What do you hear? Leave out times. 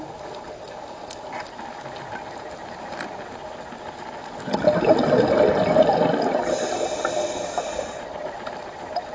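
Scuba diver's breathing heard underwater through the regulator.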